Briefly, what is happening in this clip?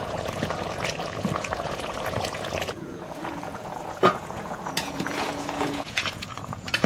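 Metal spatula stirring a metal pot of simmering beef trotter (cow-leg) nihari, with irregular sharp clinks of the spatula against the pot over a steady bubbling of the broth.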